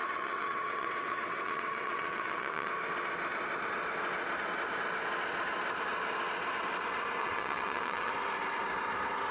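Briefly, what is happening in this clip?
Sound-equipped HO scale GE AC6000CW model locomotives (a pair, Broadway Limited Imports Paragon2 sound) playing their sixteen-cylinder turbo diesel engine sound steadily through the models' small speakers.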